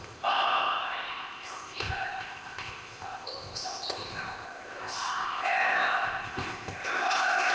ratingen west, sportzentrum, hallenhandball
project: social ambiences/ listen to the people - in & outdoor nearfield recordings